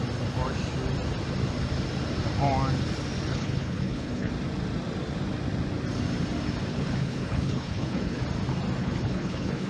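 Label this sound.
traffic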